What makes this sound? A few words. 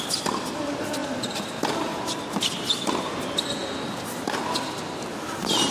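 tennis ball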